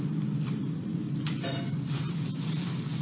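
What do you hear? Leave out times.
A steady low mechanical hum, with a few light clinks of chopsticks and spoons against plates.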